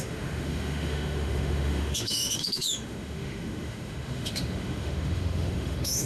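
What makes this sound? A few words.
lovebird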